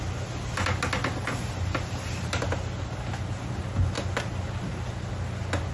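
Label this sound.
clicks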